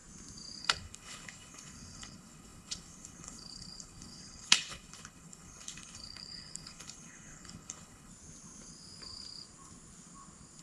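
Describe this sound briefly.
Forest ambience.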